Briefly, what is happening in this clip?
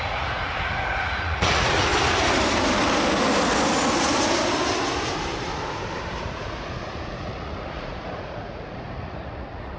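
Jet airliner engines running on the runway with a steady whine that slowly builds.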